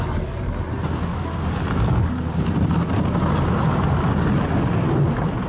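Canoe hull sliding and scraping over snow and through brush as it is towed: a steady rough hiss that grows louder in the second half, with a few louder bumps.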